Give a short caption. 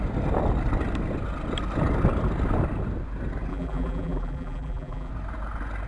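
Diesel locomotive hauling coaches away, its low engine rumble slowly fading with distance, with wind on the microphone.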